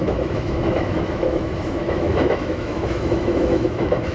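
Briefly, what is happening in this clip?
Kintetsu 1430 series electric train running between stations, heard from inside the car: a steady rumble and motor hum, with repeated clicks as the wheels cross rail joints.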